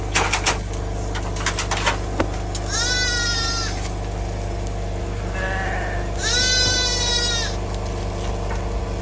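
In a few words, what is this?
sheep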